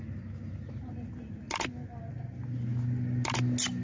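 A puppy licking a hard lollipop: three sharp wet smacks, one a little under two seconds in and two close together near the end, over a low steady hum.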